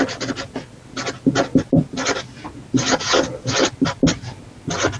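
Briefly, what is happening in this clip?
Marker writing on a sheet of paper: faint, short scratchy strokes.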